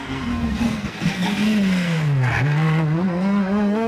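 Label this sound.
rally car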